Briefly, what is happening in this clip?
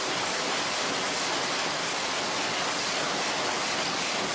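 Steady, dense noise of screw-blank cold-heading machines running, feeding wire and heading it into screw blanks. No single beat stands out.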